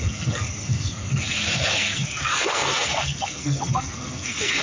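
Small waves washing in shallow sea water, with three soft surges of splash and slosh a second or so apart.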